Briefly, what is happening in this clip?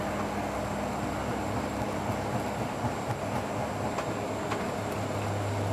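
An airliner's engines heard from inside the cabin, spooling up to take-off power.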